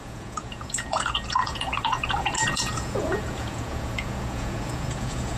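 A quick run of small clicks and clinks lasting about two seconds, starting about half a second in: painting supplies being handled on a table, with the clear plastic box and the small glass jars knocking lightly.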